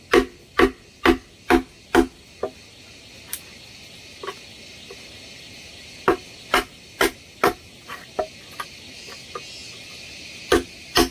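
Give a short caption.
Chisel being driven into a hollow bamboo pole to cut mortise holes.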